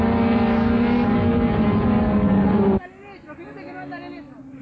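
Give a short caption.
A touring race car's engine running hard at high revs on the circuit, a steady high engine note.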